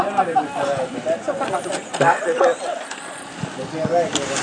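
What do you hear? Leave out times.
People talking in Italian.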